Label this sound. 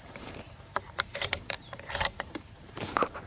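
air rifle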